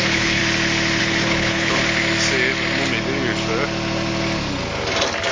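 A steady engine hum that cuts off about four and a half seconds in, with a voice talking over it.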